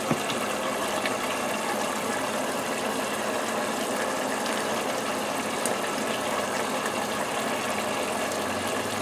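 Onion-and-honey sauce bubbling hard in a nonstick pot as it reduces to thicken: a steady simmering hiss, with a few faint clicks from a spoon.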